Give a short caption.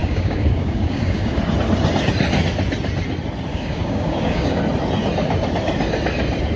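Norfolk Southern intermodal freight train's double-stack well cars rolling past: a steady rumble of steel wheels on rail with clickety-clack over the rail joints and occasional sharp clicks.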